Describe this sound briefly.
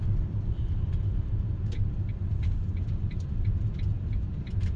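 Steady low rumble of a motorhome driving, engine and road noise heard from inside the cab.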